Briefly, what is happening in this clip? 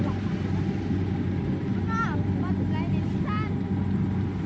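Diesel engine of a combine harvester running steadily, a constant low drone with no change in speed.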